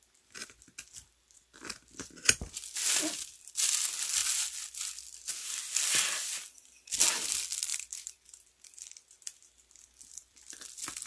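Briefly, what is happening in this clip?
Small hand carving blade cutting and scraping into the edge of a wooden block: irregular dry scratching strokes in clusters, with short pauses between them.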